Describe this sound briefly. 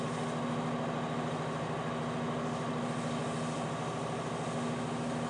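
A fire engine's diesel engine running steadily at pumping speed, a constant hum under a thick hiss of water spraying from the hose lines.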